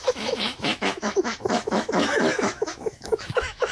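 Small dog yapping: a fast run of short, sharp barks, about four a second.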